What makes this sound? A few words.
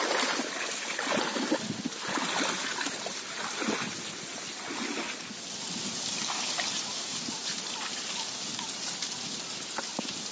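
wading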